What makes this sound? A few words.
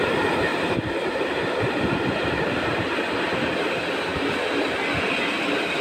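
passenger train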